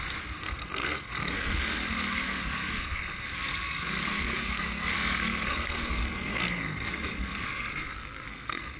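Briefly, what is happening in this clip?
Motocross bike engine heard onboard, repeatedly revving up and dropping back as the rider accelerates and shifts, with wind rushing over the microphone. A few short thuds break in along the way.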